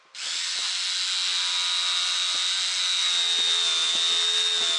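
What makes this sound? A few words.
jigsaw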